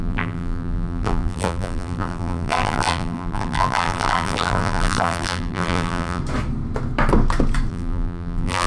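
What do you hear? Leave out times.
Hockey card packs crinkling and being torn open while cards and boxes are handled, making irregular rustles and small clicks and taps.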